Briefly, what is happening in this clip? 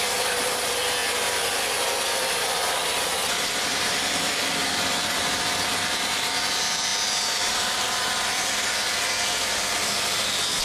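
Wooden handle blank for a meat cleaver being sawn and rubbed by hand: a steady scraping of wood, with a faint high steady whine behind it.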